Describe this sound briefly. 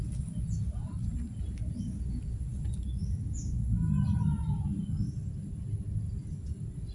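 Outdoor yard ambience: small birds chirping now and then over a low rumble on the microphone, with a steady high-pitched tone in the background.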